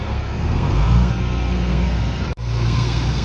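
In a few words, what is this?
backhoe loader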